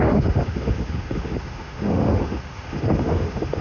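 A 2012 Ford F-550's 6.7-litre Power Stroke turbo-diesel V8 running just after a cold-weather start. It is loudest in the first second, then eases into an uneven idle.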